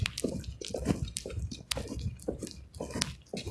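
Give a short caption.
Handling noise from a phone held in the hand: fingers rubbing and clicking against the body and microphone in an irregular run of short bursts.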